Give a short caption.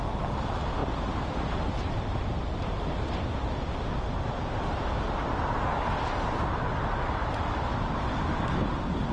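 Car driving on rain-wet city streets: steady road noise with a low rumble and the hiss of tyres on wet pavement, swelling now and then.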